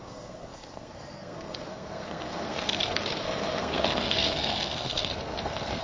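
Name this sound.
wind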